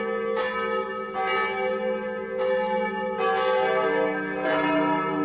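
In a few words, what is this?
church bell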